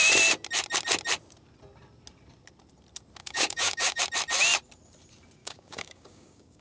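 Cordless drill with a bit extension backing out the terminal screws of an old air-conditioner contactor: two short bursts of rapid clicking and whirring, one at the start and one about three and a half seconds in, with faint handling ticks between.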